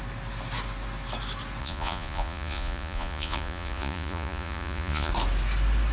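Scattered clicks and taps of a Cairn Terrier's teeth on the hard plastic of a GoBone toy as she mouths and chews it, with a louder cluster of clicks near the end, over a faint steady hum.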